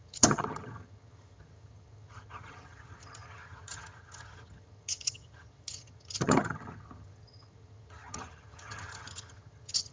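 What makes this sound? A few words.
dice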